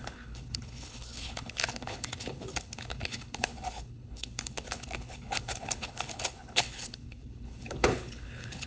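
Foil trading-card pack crinkling in the hands and being snipped open with scissors: a run of small crackles and clicks, with a sharper snap about six and a half seconds in and another near the end.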